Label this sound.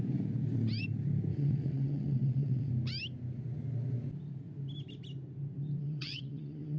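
canary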